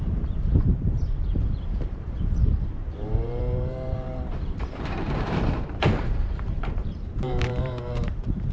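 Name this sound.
cattle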